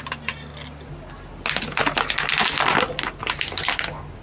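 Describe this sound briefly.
Clear plastic bags crinkling and rustling as they are handled and fitted onto a nozzle-type vacuum sealer.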